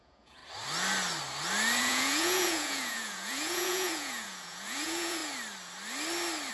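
Electric suction fan of a 3D-printed RC fan car being run up and down in speed about five times. Its whine rises and falls over a steady rush of air.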